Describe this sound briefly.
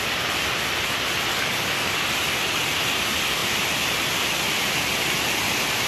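Waterfall.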